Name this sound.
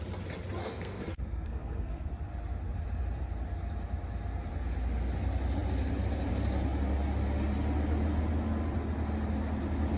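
diesel locomotive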